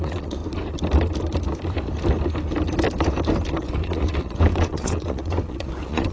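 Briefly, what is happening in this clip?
Tramper off-road mobility scooter driving up a rough stony track: its tyres crunch and clatter over loose stones and the machine rattles over the bumps, over a steady low rumble.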